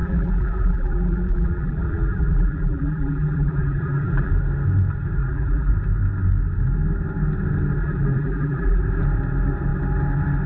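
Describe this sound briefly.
Peugeot 205 rally car's four-cylinder engine heard from inside the cabin under hard driving.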